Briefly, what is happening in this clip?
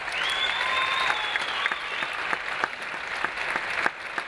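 Audience applauding, a dense patter of many hands clapping.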